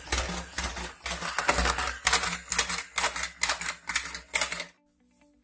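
Four-legged DIY walking robot driven by a small yellow BO gear motor: a steady motor-and-gear hum under a rhythmic clatter of its acrylic legs on the desk, about two clicks a second. It stops suddenly a little after four and a half seconds in.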